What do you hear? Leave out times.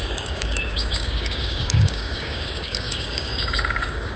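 A flock of small songbirds chirping and twittering on and off, over a steady low rumble, with several dull low thumps spread through.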